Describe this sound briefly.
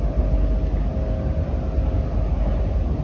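A steady low rumble with a faint, even hum above it.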